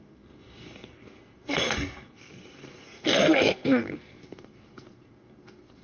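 A person coughing twice, about a second and a half apart. The second cough is louder and trails off in a short vocal sound.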